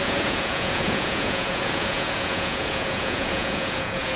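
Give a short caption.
Electric motor of a battery-powered radio-controlled model aircraft running steadily in flight, picked up by the onboard camera amid wind rush: a steady hum with a thin high whine above it.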